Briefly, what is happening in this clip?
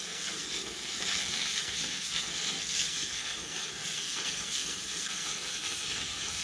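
Oxy-fuel cutting torch hissing steadily as it cuts through the wall of 8-inch steel pipe.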